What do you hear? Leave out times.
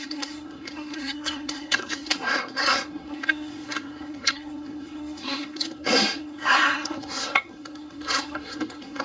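Close-up eating sounds: chewing, slurping and sucking on mouthfuls of rice and braised pork trotter, with chopsticks clicking and scraping against the bowl. A steady low hum runs underneath.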